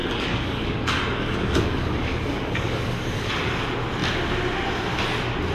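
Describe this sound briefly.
Ice hockey play heard at ice level: skate blades scraping and carving on the ice, with several sudden sharp scrapes and clacks of sticks and puck spaced through the play, over a steady low hum of the rink.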